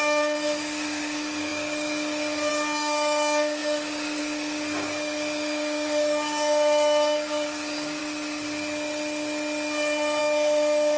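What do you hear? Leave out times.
Wood-carving CNC router spindle running with a steady hum as its cutter machines grooves into a wooden panel. Higher whining tones come and go over the hum as the cut goes on.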